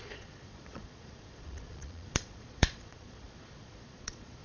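Sharp clicks and cracks as a steel blade pries a cracked iPhone 4 screen away from its midframe adhesive: two loud ones about half a second apart around the middle, and a softer one near the end.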